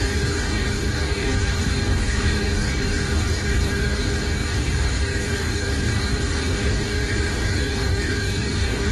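Salvaged refrigerator compressor running as a vacuum pump: a steady hum with a low rumble, drawing down a DIY vacuum chamber.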